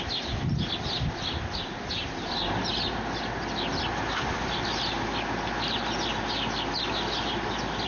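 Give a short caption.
Small birds chirping over and over in the background.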